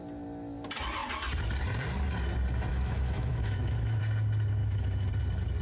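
Chevrolet 454 big-block V8 in a 1968 Impala being cranked over on the starter and catching about half a second in. It settles into a loud, steady run heard at the exhaust, starting up after its head gaskets were replaced.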